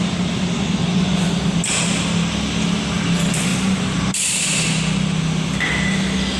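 Sharp metal knocks while a steel window grille is being fitted, over a steady low machine hum: one knock about one and a half seconds in, a louder clatter about halfway, and a short ringing ping near the end.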